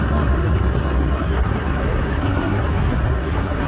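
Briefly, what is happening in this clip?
Steady low engine rumble, an idling motor running without change.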